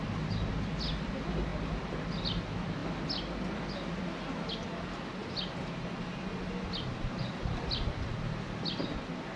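A small bird chirping repeatedly: short, high, slightly falling chirps about once a second, at irregular spacing, over a steady low hum.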